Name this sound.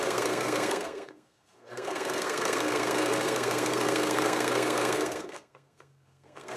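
sewing machine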